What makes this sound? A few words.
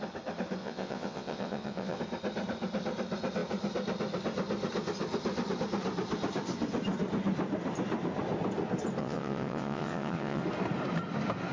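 steam train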